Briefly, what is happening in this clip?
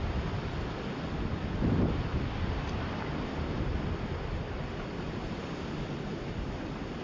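Ocean surf washing steadily over a rocky shore, with wind buffeting the microphone.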